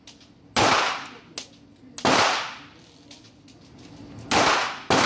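Four pistol shots fired one at a time at an uneven pace, the last two about half a second apart, each leaving a short echoing ring-out in the indoor range.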